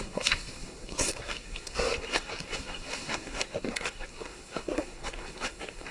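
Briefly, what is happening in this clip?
A person biting and chewing sauce-glazed braised meat, with a continuous run of small mouth clicks and smacks.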